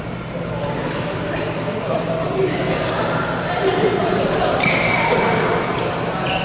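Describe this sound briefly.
Badminton doubles rally in a large hall: repeated sharp racket strikes on the shuttlecock, with a few short shoe squeaks on the court floor, over a steady low hum and background voices.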